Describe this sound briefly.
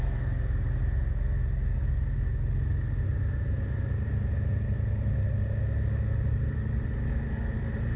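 Side-by-side UTV engine running steadily as it crawls along a rough trail, heard from on board, with a steady high whine over the engine drone.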